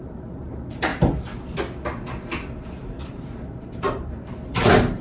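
A string of short clicks and knocks from objects being handled, starting about a second in, with one sharper, louder knock near the end.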